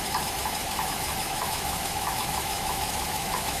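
Treadmill DC motor driving a Simat 101 lathe at low speed: a steady faint running noise with a thin steady tone, and a light tick repeating about every two-thirds of a second.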